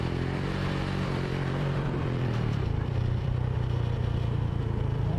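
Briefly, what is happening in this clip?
Small motorcycle or scooter engine running steadily while being ridden.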